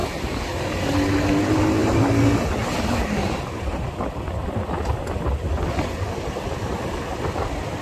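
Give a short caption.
Motorcycle engine running under the rider, its note coming and going in several stretches and shifting in pitch with the throttle, over a steady rush of wind and road noise.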